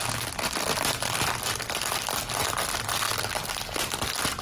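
Plastic packaging of a diamond-painting kit crinkling and crackling as it is handled, in a steady stream of irregular crackles.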